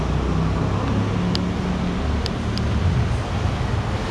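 BMW M5's V10 engine idling steadily through an Eisenmann aftermarket exhaust, a low, even rumble. A few faint clicks come through about halfway.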